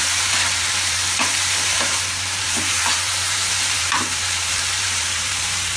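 Sliced onions and tomatoes sizzling in oil in a frying pan as they cook down, with a metal spoon stirring and scraping through them and a few sharp clicks as it knocks against the pan.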